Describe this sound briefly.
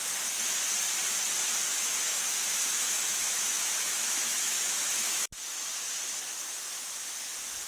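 Waterfall pouring into a pool.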